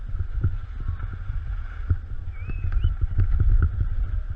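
Skis running over groomed snow with wind buffeting a body-worn camera's microphone during a downhill run: a steady low rumble broken by irregular thumps as the camera jolts over the snow.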